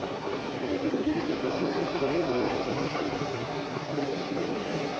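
Steady background hum of a large train-station concourse, with faint distant voices wavering through it.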